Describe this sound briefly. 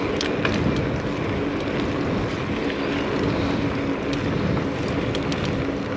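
Mountain bike being ridden: a steady rushing noise of the ride with one steady hum throughout and scattered clicks and rattles.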